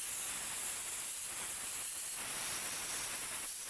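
Spray gun hissing steadily as it sprays adhesive for gluing upholstery foam to a plywood headboard frame.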